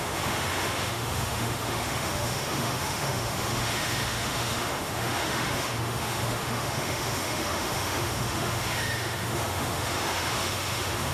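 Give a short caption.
Thermoforming production machinery running in a plastics plant: a loud, steady mechanical din of low hum and hiss.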